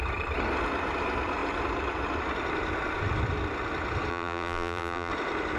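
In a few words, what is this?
RC truck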